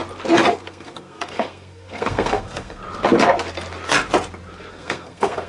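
Footsteps on loose rubble and broken debris, with a dozen or so irregular knocks and clinks of shifting stones and wood.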